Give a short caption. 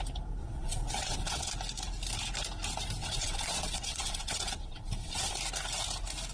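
Chocolate bar wrapper being torn open and crinkled by hand.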